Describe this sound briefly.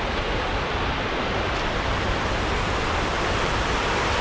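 Sea surf on a beach: a steady, even rush of waves.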